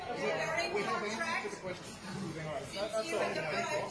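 People talking, several voices overlapping so that no single speaker stands out.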